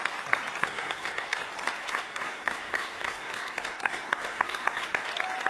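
Audience applauding: a steady wash of many hands clapping, with individual claps standing out.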